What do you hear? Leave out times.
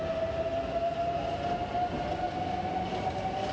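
Hankyu 8300 series electric train pulling out of the station and accelerating: its traction motors whine, rising steadily in pitch as it gathers speed over a running rumble.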